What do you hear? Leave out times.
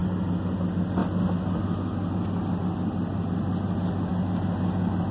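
Pickup truck engine idling steadily, a low even hum heard from inside the cab.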